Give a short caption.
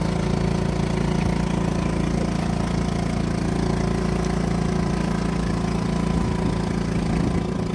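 A small boat's engine running steadily, with three brief cut-outs.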